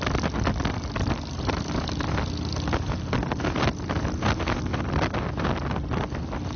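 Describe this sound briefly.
Motorcycle engines running steadily while riding in a group of cruiser motorcycles, heard from the rider's seat. Wind buffets the microphone throughout.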